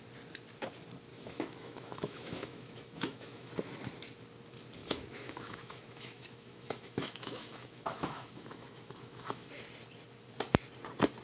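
Game cards being handled and laid down one by one on a wooden tabletop: faint slides, rustles and light taps, with a couple of sharper taps near the end.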